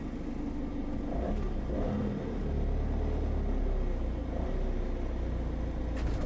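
The diesel engine of a Peugeot Boxer-based Weinsberg CaraCompact motorhome running as the van rolls slowly at low speed, heard from inside the cab as a steady low rumble.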